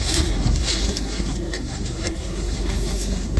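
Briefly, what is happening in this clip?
Steady low hum inside a car's cabin.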